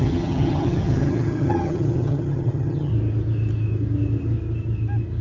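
A steady low hum, with a few faint, short, high-pitched animal squeaks and chirps over it.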